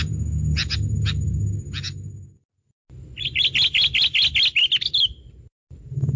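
Recorded sooty-headed bulbul (kutilang) calls used as a bird-trapping lure: a few sharp, spaced chirps, a brief dropout, then a fast chattering run of about a dozen notes. Underneath are a steady low rumble and a thin, steady high whine.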